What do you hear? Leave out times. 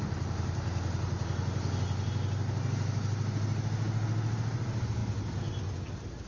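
Heavy truck's diesel engine running under way, heard from inside the cab as a steady low drone with road noise.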